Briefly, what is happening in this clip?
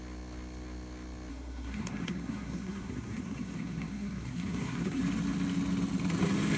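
HO-scale model locomotive mechanism on DCC.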